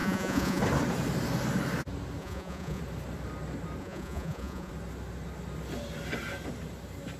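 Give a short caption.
JCB JS220LC hydraulic excavator's diesel engine running steadily while the machine digs a trench.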